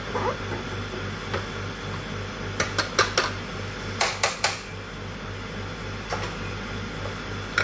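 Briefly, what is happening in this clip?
Kitchen range-hood extractor fan humming steadily.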